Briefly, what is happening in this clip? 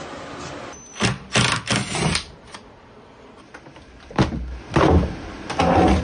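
Knocks and thumps of a heavy epoxy-coated plywood tabletop being lifted and flipped over on a paper-covered workbench.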